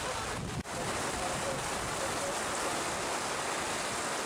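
Heavy downpour: a steady hiss of rain pouring onto paved streets, dropping out for an instant about a second in.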